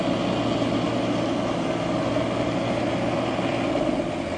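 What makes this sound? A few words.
engine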